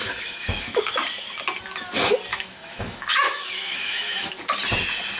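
Scattered short bursts of laughter from people trying to hold it in, with breathy giggling between them.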